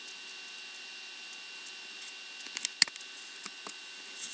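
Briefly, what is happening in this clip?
Steady electrical hum with a few thin high steady tones, broken by sharp clicks of a computer mouse and keyboard.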